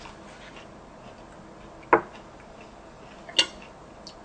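Knife and fork clicking against a ceramic plate while cutting boneless chicken wings: a sharp knock about two seconds in and a brighter clink about three and a half seconds in.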